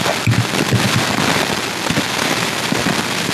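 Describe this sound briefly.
Irregular clicks and taps of a computer keyboard and mouse as values are typed and fields clicked, over a faint steady hiss. Three sharper clicks stand out.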